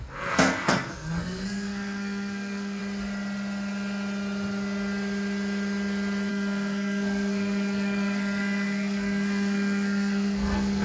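CNC vertical mill spindle running a cutter into a vise-held part under flood coolant. A short rush of noise comes just before the spindle's steady pitched whine, which rises briefly as it comes up to speed about one and a half seconds in and then holds level.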